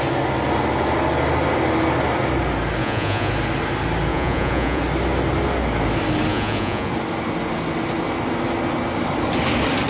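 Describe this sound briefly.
Mercedes-Benz Conecto NGT city bus heard from inside the cabin.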